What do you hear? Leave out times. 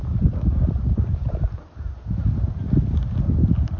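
Hoofbeats of a horse being ridden: a run of dull low thuds.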